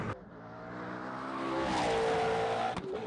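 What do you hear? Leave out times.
Hennessey Venom F5's twin-turbo V8 running hard at speed, its pitch climbing as it pulls.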